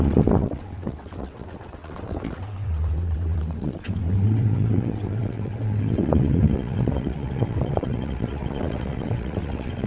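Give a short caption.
Wind noise on the microphone and water rushing past the hull of a small motorboat under way, with the steady low hum of its motor.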